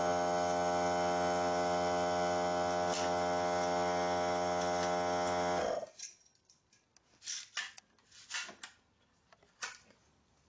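Greenworks 40V cordless air compressor running with a steady hum, then cutting out abruptly about six seconds in as it reaches pressure. After it stops, a pneumatic nailer fires three or four sharp shots into the wooden pallet.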